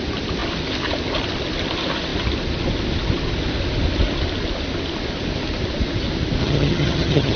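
Water splashing as a dog wades through a shallow stream, over the stream's steady flow. Wind rumbles on the microphone, stronger in the second half.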